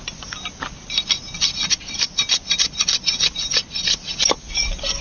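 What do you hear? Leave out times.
A machete chopping and shaving a bamboo stick against a wooden log.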